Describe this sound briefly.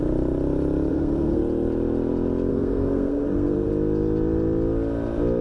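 Honda Wave underbone motorcycle with a '54' big-bore engine build, heard from the rider's seat under hard acceleration.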